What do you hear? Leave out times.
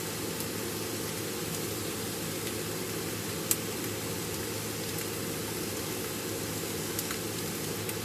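Crabs sizzling in black pepper sauce in a frying pan.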